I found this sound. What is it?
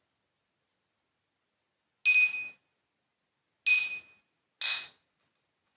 Sound effects > Objects / House appliances
glass clinking
Two common water glasses clinking together, making a sharp, clear sound. Three different types of sounds, recorded with my phone inside a dining room.